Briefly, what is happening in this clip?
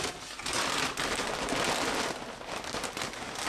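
A couple of light knocks.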